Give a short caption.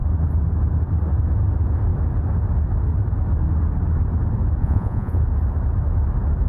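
Wind buffeting an outdoor microphone: a loud, steady low rumble with a rushing hiss above it.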